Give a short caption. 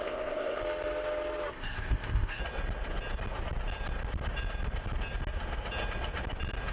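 Iowa Interstate 6988, a Chinese-built QJ-class 2-10-2 steam locomotive, sounding its chime steam whistle in three long blasts, the third after a longer pause. Each blast slides up briefly into its chord as it opens. A steady low rumble lies underneath throughout.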